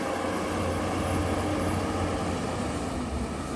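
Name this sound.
engine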